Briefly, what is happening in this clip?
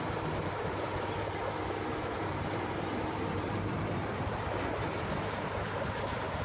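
A Cat crawler dozer pushing a logging truck: heavy diesel engines running under load, with a steady mechanical clatter.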